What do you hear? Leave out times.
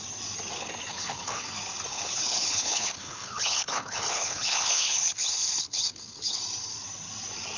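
Kyosho Ultima Pro electric RC buggy with a brushless motor running on grass.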